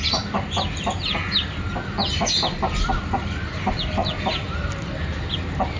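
Chickens clucking in a steady run of short, fairly quiet notes, several a second, with thin high falling chirps over them.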